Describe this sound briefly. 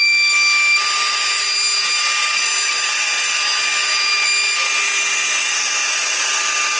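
CNC router spindle running with a steady high whine while its bit cuts grooves into a wooden door panel.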